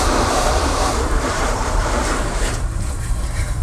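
Water jetting from a hose spray nozzle into a truck's wheel well and onto the tyre, a pre-rinse to knock off dirt and dust. A steady spray that starts suddenly and grows a little fainter toward the end.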